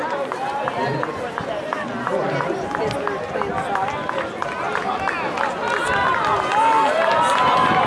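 Spectators shouting encouragement to passing middle-distance runners, several voices overlapping, over the rapid, even patter of spiked shoes striking the track.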